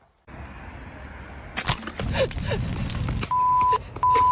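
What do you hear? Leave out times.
A voice bleeped out by a censor tone.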